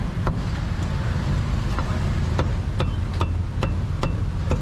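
Cleaver chopping roasted meat on a board: about nine sharp strikes, roughly two a second, coming quicker in the second half.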